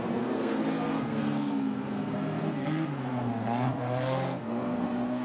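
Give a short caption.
Several speedway stock car engines running together, their pitch rising and falling as the cars change revs around the dirt oval.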